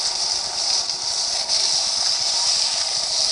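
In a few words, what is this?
ice travel noise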